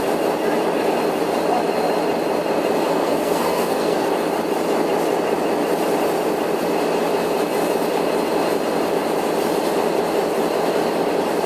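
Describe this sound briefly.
Steam locomotive R707, a Victorian Railways R class 4-6-4, standing at the platform in steam. It gives a steady, loud hiss with a few steady tones running through it and no exhaust beat.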